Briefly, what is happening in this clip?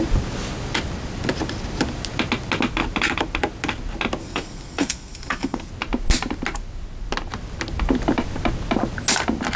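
Wire cutters snipping and twisting the wire ties off the metal tie-down straps on the bottom of a cardboard model box: a long run of irregular clicks and taps, with a few louder knocks as the box is handled on a wooden table.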